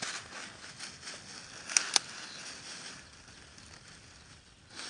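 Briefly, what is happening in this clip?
Dry straw sheaves rustling and crackling as hands work a rope tie around them, with a few sharp clicks.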